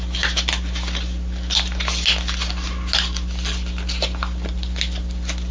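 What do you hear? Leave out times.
Sheet of folding paper crinkling and crackling under the fingers in short, sharp, irregular crackles as a crease in a folded paper airplane is reversed and pressed flat.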